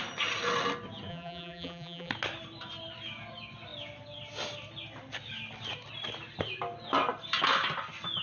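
A cordless drill whirs briefly at the start as a screw is backed out. Then come knocks and clatter as a black plastic underbody panel is pulled off the buggy's steel frame, loudest near the end. Birds chirp throughout in many short falling calls over a low hum.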